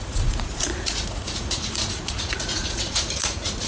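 Small champagne-coloured card-making gems being handled and pressed onto a card: a few faint clicks and ticks, the sharpest about three and a half seconds in.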